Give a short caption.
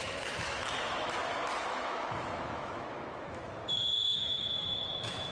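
Volleyballs being hit and caught during a warm-up in a large gym hall, giving several sharp thuds.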